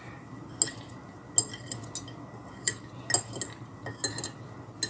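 Metal fork and spoon clinking against a ceramic plate: about eight light, irregular clicks.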